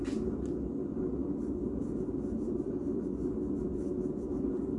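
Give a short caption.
Pencil drawing on paper.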